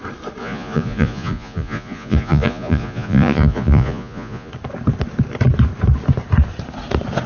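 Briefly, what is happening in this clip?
English Bulldog puppy snuffling and snorting in his sleep.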